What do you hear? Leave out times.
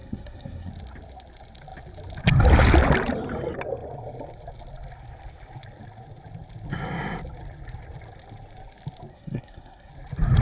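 Scuba regulator breathing underwater.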